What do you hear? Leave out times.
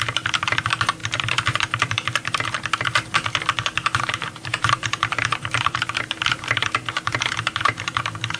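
Rapid typing on a Skyloong GK61X 60% mechanical keyboard fitted with Tealios V2 linear switches, lubed with Krytox 205g0 and filmed, on 65 g TX springs, with PBT doubleshot keycaps.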